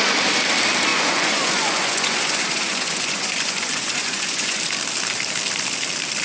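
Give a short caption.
Splash pad fountain jets spraying steadily.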